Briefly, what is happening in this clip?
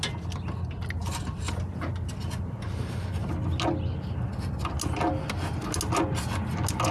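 Ratchet wrench on a socket extension working an old spark plug loose: irregular metal clicks and clinks, growing denser and louder, over a steady low hum.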